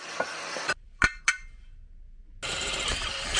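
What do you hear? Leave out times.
Power drill boring holes through a metal bracket strip clamped in a bench vise, running in three separate spells.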